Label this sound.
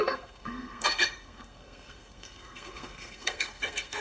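cutlery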